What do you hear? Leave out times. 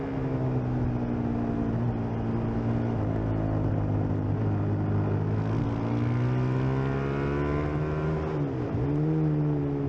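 Onboard sound of a 450 cc single-cylinder racing motorcycle at race pace.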